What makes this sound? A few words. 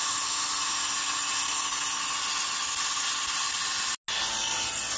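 circular saw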